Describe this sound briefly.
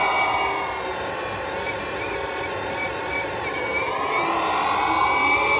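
Whine of the electric hydraulic pump in an RST Model 1/14 Cat 330F RC excavator.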